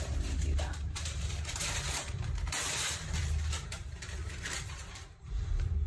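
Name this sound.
paper rustling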